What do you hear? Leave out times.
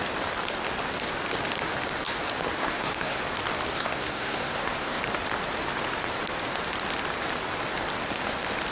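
Steady rain falling on forest leaves, a continuous hiss full of small drop ticks, with a few sharper ticks standing out.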